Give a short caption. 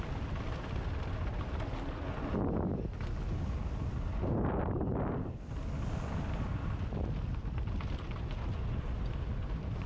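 Wind rushing over a helmet camera's microphone as a mountain bike's tyres roll fast over a loose gravel trail.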